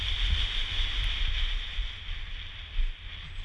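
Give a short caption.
Wind buffeting a helmet-mounted camera's microphone as a downhill mountain bike runs fast down a dirt trail, a deep rumble under a steady high hiss with a few sharp knocks from the bike.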